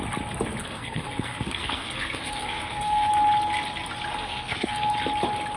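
Water running and gushing steadily from a tap, with a faint steady hum and a few light knocks.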